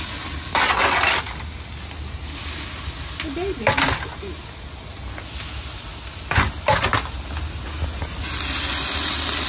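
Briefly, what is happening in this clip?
Filet mignon steaks sizzling on the grate of a Mini Max kamado grill over hot lump charcoal.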